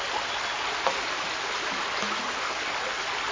Zhonggua Rd., Puli Township - On the river bank
Stream, River and flow
Zoom H2n MS+XY
Nantou County, Taiwan, 28 April 2016, 09:51